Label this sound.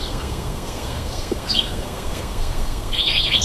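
bird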